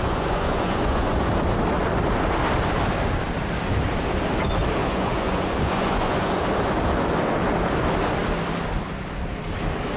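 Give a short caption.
Sea waves breaking and washing up a beach.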